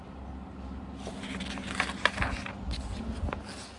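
Paper rustling and crackling as a picture book's page is turned, starting about a second in, with a couple of low handling bumps.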